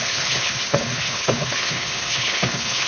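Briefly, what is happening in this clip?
Cut potatoes, carrots and onions sizzling in a frying pan with a steady hiss.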